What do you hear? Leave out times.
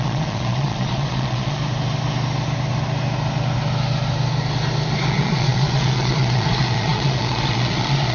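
Pierce fire engine's diesel engine idling steadily, a constant low hum.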